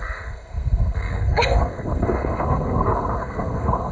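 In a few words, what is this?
dog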